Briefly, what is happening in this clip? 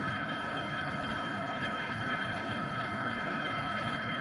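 Refrigerator running: a steady hum with a high-pitched whine over it, unchanging throughout.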